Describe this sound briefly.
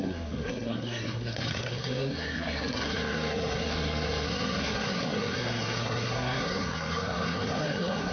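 Rock bouncer buggy engine revving hard as it climbs a steep dirt hill, the pitch surging up and dropping back again and again.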